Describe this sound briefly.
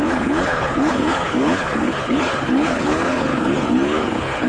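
Enduro dirt bike engine under way on a trail.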